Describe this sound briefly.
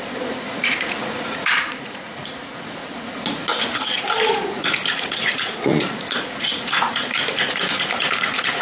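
Eggs cracked into a glass bowl of leftover spaghetti: scattered sharp taps and clicks of shell and fingers on the glass.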